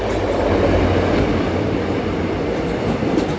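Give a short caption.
Seoul Subway Line 4 electric train pulling into a station.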